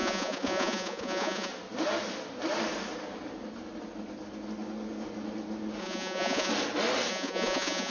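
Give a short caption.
Ferrari 312 B2's 3.0-litre naturally aspirated flat-12 engine warming up with its throttle blipped.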